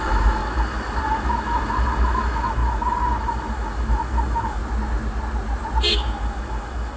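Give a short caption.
Bajaj Pulsar motorcycle riding and slowing down, with low wind rumble on the microphone and a whining tone that slowly falls in pitch as the bike loses speed.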